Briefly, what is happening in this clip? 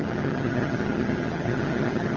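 Steady room hum with faint hiss and two constant low tones, unchanging throughout, with no distinct events.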